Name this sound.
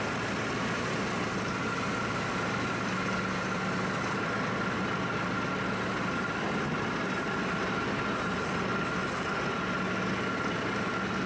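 tractor engine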